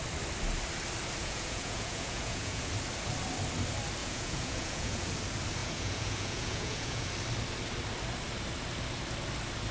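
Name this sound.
water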